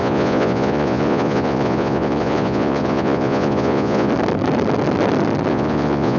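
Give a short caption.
Steady rushing of wind on the microphone mixed with the rumble of a folding kick scooter's small wheels rolling fast on asphalt, unchanging throughout.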